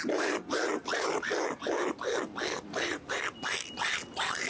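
A man making quick, breathy, animal-like huffs and panting sounds, about three a second.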